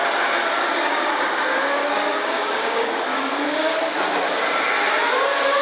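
A pack of race cars accelerating down the straight, several engines at once, each climbing in pitch and dropping back at upshifts, over and over.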